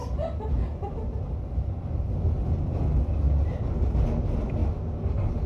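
Tram running along the street, heard from inside the car: a steady low rumble of the wheels and running gear on the rails.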